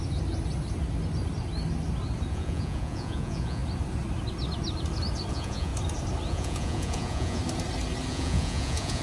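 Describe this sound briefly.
Birds chirping over a steady low rumble.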